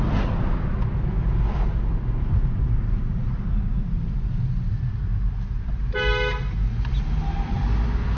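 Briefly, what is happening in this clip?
Steady low rumble of a car driving, heard from inside the cabin.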